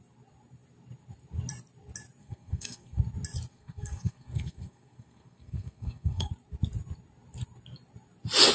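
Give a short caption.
Close-up eating sounds: chewing and slurping of pancit noodles, in short irregular bouts, with a fork clinking on the plate now and then.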